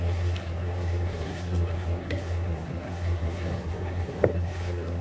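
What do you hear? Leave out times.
A hand squishing and mixing shredded potato strips coated in flour, spices and a little water in a plastic bowl, with a few light clicks, over a steady low hum.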